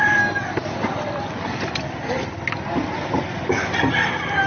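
Rooster crowing: one call trails off about half a second in and another call starts near the end, over steady outdoor background noise with a few light clicks.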